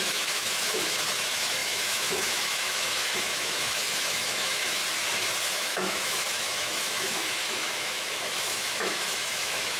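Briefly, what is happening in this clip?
Chicken, onion, tomato and spice masala sizzling in oil in a nonstick pan while being stirred and scraped with a spatula at the bhuna (frying-down) stage; the sizzle slowly softens, with a few sharp taps of the spatula against the pan.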